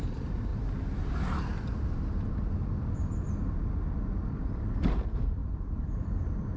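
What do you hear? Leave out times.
Steady low rumble of a car driving on a paved road, heard from inside the car.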